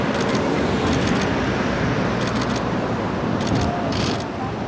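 Several short bursts of rapid camera shutter clicks, over a steady low rumble of traffic and wind.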